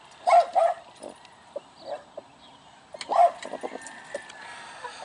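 Dog barking: two quick barks just before half a second in, and another a little past the middle.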